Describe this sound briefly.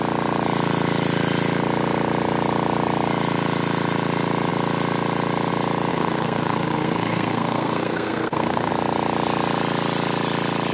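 A homemade engine-driven circular saw bench running steadily under load as its large blade rips lengthwise through a teak beam.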